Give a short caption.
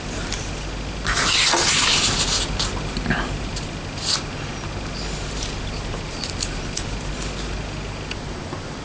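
Hands working with paper and double-sided adhesive tape: a few light clicks.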